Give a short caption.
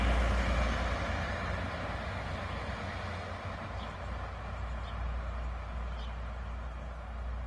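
DB class 641 diesel railcar train passing close by on the track.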